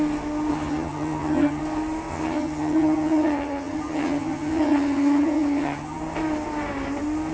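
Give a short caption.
Brushcutter (string trimmer) engine running at high speed, its steady note dipping and recovering slightly as the cutting line works through grass, with faint ticks of debris.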